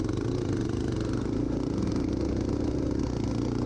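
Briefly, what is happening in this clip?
Trail motorcycle engine heard from on board as the bike rides a rough dirt track, its pitch rising and falling repeatedly as the rider works the throttle and gears.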